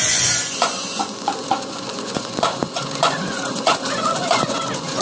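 Stick-welding arc sizzling and crackling, with many irregular sharp pops, as an electrode lays a build-up bead on an excavator bucket pin to restore its worn diameter.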